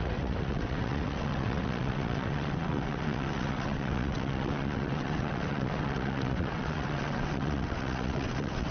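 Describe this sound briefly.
Vehicle engine humming steadily as it drives up a snowy mountain road, under heavy wind rushing over the microphone.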